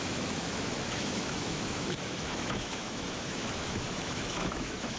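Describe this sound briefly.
Whitewater rapids rushing steadily and loudly around a kayak, heard close up from a camera on the boat.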